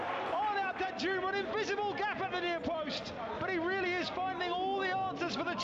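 A male football commentator speaking continuously.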